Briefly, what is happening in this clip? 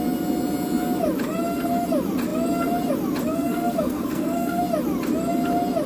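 Forging press working a red-hot stainless san mai billet.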